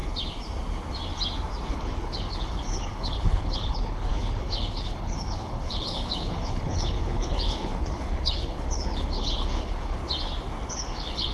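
Small birds chirping, many short high calls a few times a second, over a steady low rumble.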